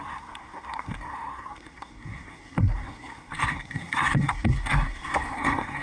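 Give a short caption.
Splashes and knocks of water against a whitewater kayak's bow and paddle strokes on a moving river.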